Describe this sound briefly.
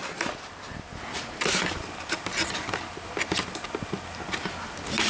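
Handling noise of a plastic water-level switch box: scattered clicks and light knocks as its hinged socket cover and sensor probe are moved about.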